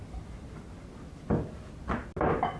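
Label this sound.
rolling pin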